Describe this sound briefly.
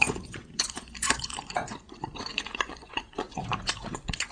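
Close-miked wet chewing and mouth smacking of a person eating a mouthful of spicy stir-fried Buldak noodles: a steady run of small sticky clicks and squelches.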